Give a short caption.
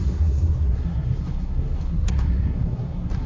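Pickup truck heard from inside the cab while driving slowly: a steady low engine and road rumble.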